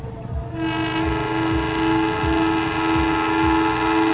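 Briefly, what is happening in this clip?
Indonesian GE diesel-electric locomotive's multi-tone air horn sounding the Semboyan 35 long-horn signal.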